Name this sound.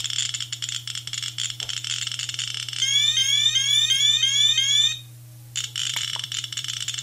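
radiation detector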